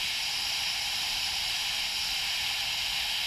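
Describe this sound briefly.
Riding on a Ducati GT1000, with a steady rush of wind over the microphone and the bike's air-cooled V-twin running low underneath.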